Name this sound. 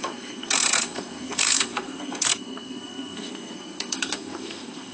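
ratchet wrench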